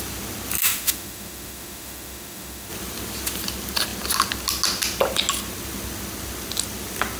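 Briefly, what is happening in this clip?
Scattered light clicks and clinks of small containers being handled.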